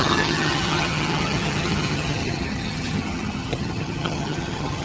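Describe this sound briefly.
Diesel engine of heavy earthmoving machinery running under load.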